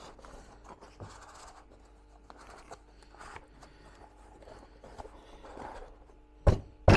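Scraping and rustling of cardboard strips and a wooden frame being handled while a cat scratching board is put together, then four sharp knocks in quick succession near the end.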